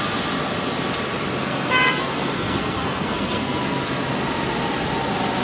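R142 subway train approaching along the elevated track, with a steady running rumble and a slowly falling whine. It gives one short horn toot about one and a half seconds in.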